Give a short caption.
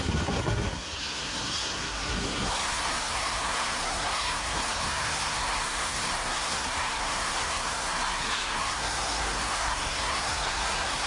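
Hurricane-force wind and rain.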